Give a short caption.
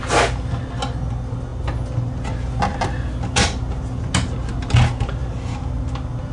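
Irregular sharp clicks and knocks of plastic and sheet metal as the cassette deck's front nose cone is pressed into place and fitted by hand, with a few short rustles in between.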